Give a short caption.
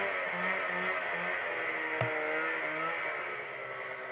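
Snowmobile engine running as the sled travels, its pitch wavering up and down with the throttle.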